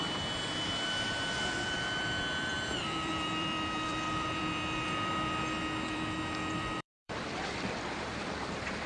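A motor's steady whine that drops in pitch about a third of the way in and holds at the lower pitch. After a brief cut near the end comes a steady rushing noise.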